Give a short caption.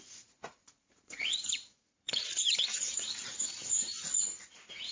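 Rubber squeaky toy squeaking over and over as a small dog chews it.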